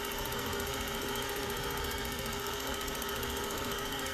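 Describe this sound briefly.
Steady hum and whir of a running film projector, with a constant hiss.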